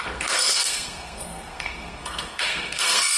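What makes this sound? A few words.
impact wrench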